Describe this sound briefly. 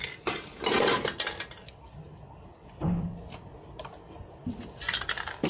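Aerosol spray paint cans being handled and shaken: irregular bursts of sharp clicks and rattles from the cans' mixing balls and from cans knocking together.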